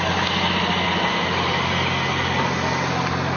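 Sonalika tractor's diesel engine running steadily, without a change in speed.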